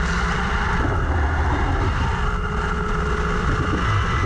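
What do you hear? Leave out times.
Brushless electric motor and drivetrain of a Vaterra Twin Hammers RC buggy on paddle tyres, heard from its onboard camera while driving over sand. A whine rises and falls in pitch with the throttle, over a constant low rumble.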